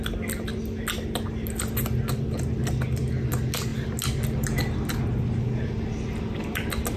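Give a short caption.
A person chewing crunchy chocolate-and-cracker cookies close to the microphone: irregular crisp crunches, over a steady low hum.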